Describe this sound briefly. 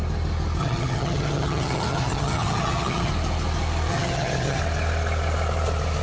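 2007 Peterbilt 335 dump truck's diesel engine idling steadily.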